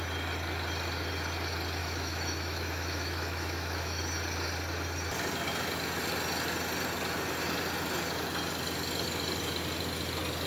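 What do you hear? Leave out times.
Borewell drilling rig's heavy diesel engine and air compressor running with a steady deep drone.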